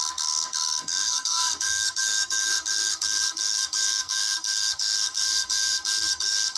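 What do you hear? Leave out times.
Home-built MT110 10-MOSFET power inverter running under a load of incandescent bulbs, giving a loud, high buzzing whine.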